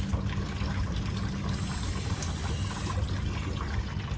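Steady trickle of running liquid over a low, steady hum.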